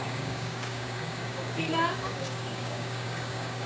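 Steady low machine hum over a constant background hiss, with a brief faint voice about halfway through.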